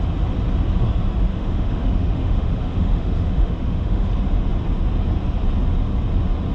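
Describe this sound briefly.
Range Rover driving along a dirt track, heard from inside the cabin: a steady low rumble of engine and tyres on the dirt.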